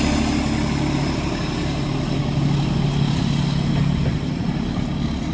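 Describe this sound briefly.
Class 14 diesel-hydraulic locomotive's Paxman Ventura diesel engine running under power as it passes close by, with a whine rising in pitch.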